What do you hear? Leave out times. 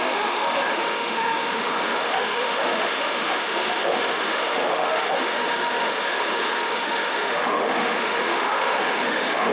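BR Standard Class 4MT 75078, a two-cylinder 4-6-0 steam locomotive, starting a train from a stand.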